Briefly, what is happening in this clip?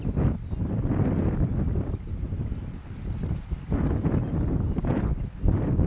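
Sheep bleating several times over a steady low rumble.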